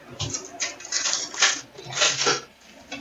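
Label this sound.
trading cards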